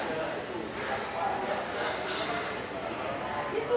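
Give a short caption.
Sharp cracks of a driver striking golf balls.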